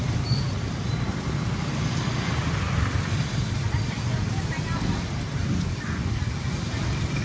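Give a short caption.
Outdoor street ambience: a steady low rumble of traffic or engines, with indistinct voices in the background.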